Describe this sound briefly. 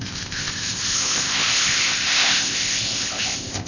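Sheet of iron-on plastic covering film crackling and crinkling as its backing sheet is peeled off.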